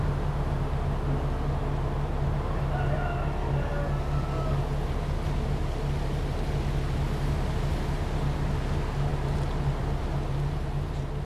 Abandoned military base, Forest and Wind, next to the parking, Chicken sounds
Zoom H2n MS+XY
3 November 2014, 13:05